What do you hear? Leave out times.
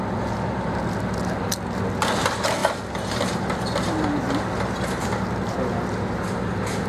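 Diesel locomotive engines of a Class 55 Deltic and a Class 37 running steadily at rest, a low even drone.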